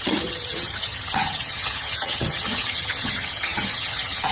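Vegetables (capsicum, onion, carrot and green chillies) sizzling in hot oil as a steel spoon stirs them, with three sharp clinks of the spoon against the pan: about a quarter second in, at about a second and a half, and near the end.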